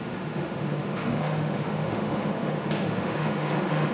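Elevator car travelling down: a faint, steady low hum from the lift, a little louder from about a second in, with a single short click about three seconds in.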